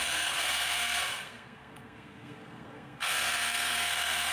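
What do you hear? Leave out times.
Portable electric pressure washer running, spraying water into a split-type air conditioner's indoor unit.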